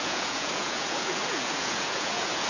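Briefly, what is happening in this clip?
Shallow mountain stream rushing over rocks, a steady, even sound of running water.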